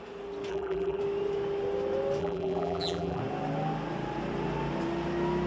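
Electric traction motor of a Solingen trolleybus whining and rising steadily in pitch as the bus gathers speed, over the hiss of tyres on a wet road. It grows louder about half a second in, and there is a brief high squeak about two and a half seconds in.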